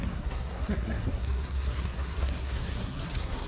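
Hot spring water running steadily out of a small rock-ringed pool and spilling across a paved path, over a low steady rumble and faint voices.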